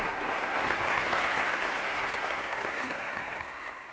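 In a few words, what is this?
applause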